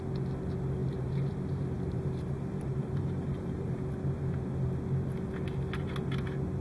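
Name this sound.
wires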